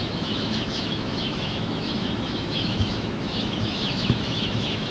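A crowd of small birds chirping busily, with many short overlapping chirps, over a steady low city rumble.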